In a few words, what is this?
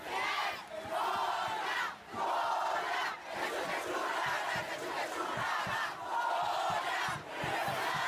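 crowd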